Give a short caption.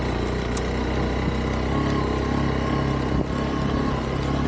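Hero Xpulse 200 4V's single-cylinder engine running steadily as the bike rides over a rocky track, with scattered light clicks and knocks throughout.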